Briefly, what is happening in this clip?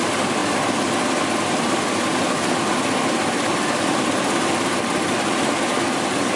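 Eddy-current vegetable washing machine running steadily: a constant motor drone mixed with rushing water.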